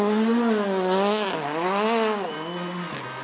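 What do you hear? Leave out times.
Audi S1 RX rallycross car's turbocharged four-cylinder engine revving hard, its pitch swinging up and down over and over, with occasional sharp anti-lag bangs from the exhaust.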